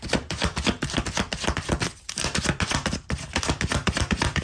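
A tarot deck being shuffled by hand: a rapid run of light card-on-card clicks, with a couple of brief pauses.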